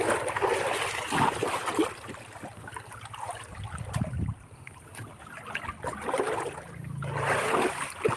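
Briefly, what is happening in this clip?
Shallow river water splashing and sloshing in uneven bursts as someone wades and searches through it.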